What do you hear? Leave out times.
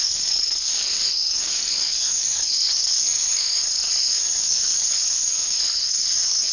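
Dense, steady chorus of night insects: a shrill, high, pulsing trill that never lets up.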